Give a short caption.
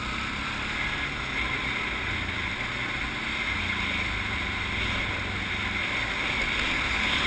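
The single-cylinder engine of a 2009 Suzuki King Quad 500 ATV running steadily while riding along a dirt trail, mixed with tyre and trail noise.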